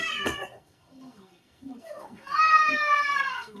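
Two long, high-pitched calls, each slightly falling in pitch: the first trails off under a second in, the second runs for about a second past the middle.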